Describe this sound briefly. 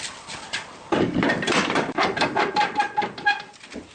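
Woodworking hand work.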